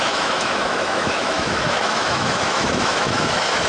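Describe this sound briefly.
Street ambience dominated by a motor vehicle's engine running steadily nearby.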